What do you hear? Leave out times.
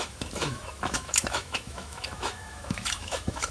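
Close-miked biting and chewing of raw cucumber and rice, with many sharp, irregular wet mouth clicks and crunches. Now and then fingers scrape rice across a metal plate.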